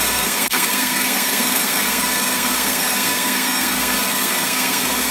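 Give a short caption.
KitchenAid stand mixer running steadily at medium speed, its wire whisk whipping egg whites for meringue.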